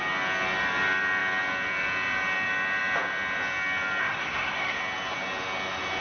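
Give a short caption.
Automated crosscut saw line running.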